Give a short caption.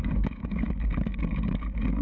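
Mountain bike riding a rough dirt trail: a steady low rumble of wind and motion on the camera microphone with frequent knocks and rattles of the bike over the bumps.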